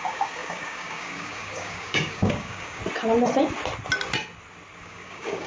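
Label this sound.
tableware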